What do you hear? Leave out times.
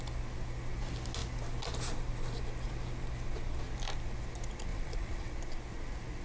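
Light clicks and taps of fingers handling a MacBook Pro display's hinge cover and thin backlight flex cable.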